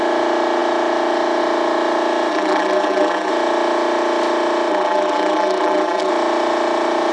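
Steady machine drone at a constant pitch, holding one level without change.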